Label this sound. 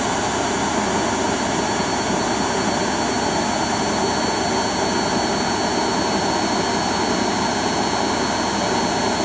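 washing machine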